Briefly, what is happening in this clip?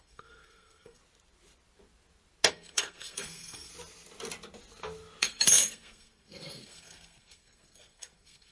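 Scattered metal clinks, knocks and rustling from hands and tools working on the sheet-metal base, burner access and gas line of a gas water heater, with several louder clanks.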